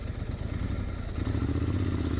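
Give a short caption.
Triumph Scrambler 1200XE's 1200 cc parallel-twin engine running steadily under way.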